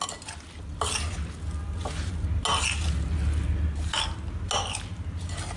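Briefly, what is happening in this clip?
A metal spoon stirring a creamy mayonnaise salad in a glass bowl, with several sharp clinks as the spoon knocks against the glass. A low steady hum sits underneath.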